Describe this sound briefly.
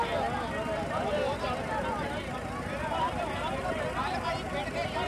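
Many men talking at once in a crowded huddle, their voices overlapping into an unclear babble, over a steady low rumble.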